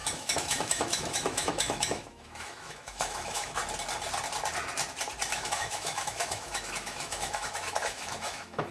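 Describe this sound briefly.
Wire whisk beating chocolate ganache in a glass bowl: fast, rhythmic clinking of the wires against the glass.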